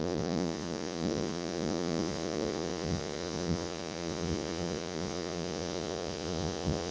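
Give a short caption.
Mumbai suburban electric local train running at speed, heard from inside the coach by its open doorway: a steady rumble and rattle of wheels on track over a steady hum.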